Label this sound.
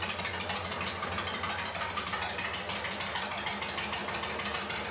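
motorcycle engine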